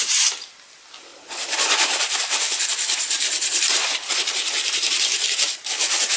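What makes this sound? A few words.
toothbrush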